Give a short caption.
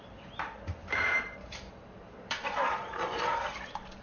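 Metal kitchenware clinking and the watery porridge sloshing in an aluminium pressure cooker as it is stirred.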